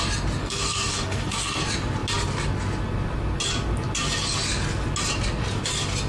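A whisk stirring and scraping through thick melted-chocolate mixture in a stainless steel saucepan, whisking egg and vanilla into it in repeated strokes of roughly two a second.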